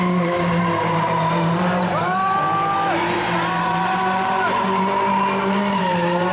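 Historic rally car, a classic Lada saloon, drifting round a tight turn: the engine runs at steady revs while the tyres squeal three times, each squeal drawn out for about a second.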